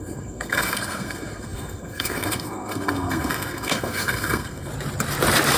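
Cacao leaves and branches rustling as hand pruners work in the tree, with a few sharp snips; the loudest comes about three and a half seconds in.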